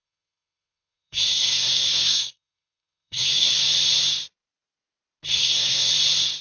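A voice saying the English 'sh' sound, the voiceless postalveolar fricative /ʃ/, three times. Each is a steady hiss of a little over a second with no voicing, about two seconds apart.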